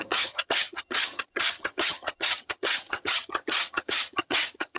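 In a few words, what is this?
spray bottle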